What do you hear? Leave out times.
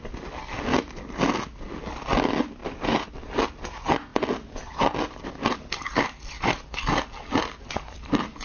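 Close-miked crunching and chewing of shaved ice topped with passion fruit pulp, a rapid, continuous run of crisp crunches.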